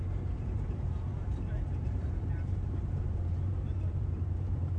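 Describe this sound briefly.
Car driving along a paved highway, heard from inside the cabin: a steady low drone of engine and road noise.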